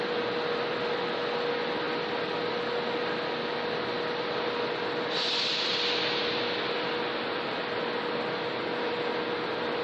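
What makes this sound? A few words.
parked trains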